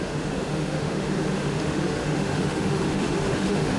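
Steady low hum and hiss of an air conditioner running in a meeting room.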